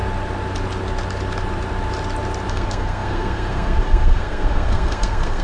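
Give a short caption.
Typing on a computer keyboard: irregular light key clicks, over a faint steady hum.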